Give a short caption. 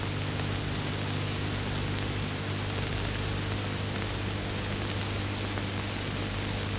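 Steady hiss with a low hum underneath, the background noise of an old recording's soundtrack.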